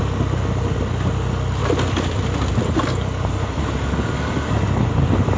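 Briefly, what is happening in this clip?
Motorcycle engine running while riding on the road, with steady road and wind noise. The engine eases off a couple of times and picks up again, and a few short knocks come through.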